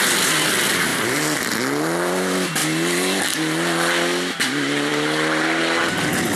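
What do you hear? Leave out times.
Rally cars, Lada saloons and a Mitsubishi Lancer Evolution, taken one after another, with their engines revving hard and dropping away again and again through gear changes and lifts as they slide through corners. Tyres squeal at times.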